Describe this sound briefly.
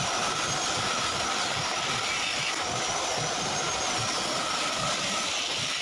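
Bandsaw running steadily while its blade cuts through a thick block of wood, a continuous hiss of the cut with a thin high whine that comes and goes.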